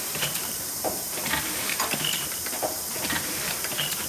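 Bobst SP 1080 E automatic flatbed die-cutter running: a steady hiss with repeated short clicks and knocks from its mechanism.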